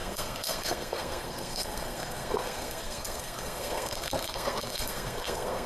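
Eating at a table: scattered small clicks and clinks of bowls and utensils, with chewing of chicken eaten by hand. A cluster of clicks comes about three and a half seconds in, the loudest about four and a half seconds in.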